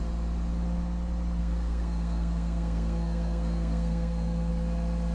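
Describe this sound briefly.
Komatsu PC220LC excavator's diesel engine running steadily under hydraulic load as the boom and arm lift the bucket.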